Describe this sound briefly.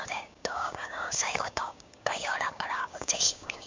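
A man whispering in Japanese close to the microphone.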